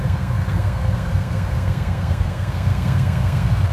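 Steady low rumble with a faint engine hum from rice combine harvesters working a field in the distance.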